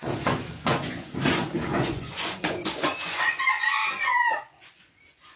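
A rooster crowing once, about a second long, starting about three and a half seconds in. Before it come a few seconds of close rustling and knocks.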